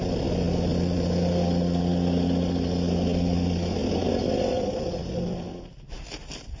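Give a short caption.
Gas-powered vibratory plate compactor running steadily, packing a base of 3/4-inch crushed stone and stone dust.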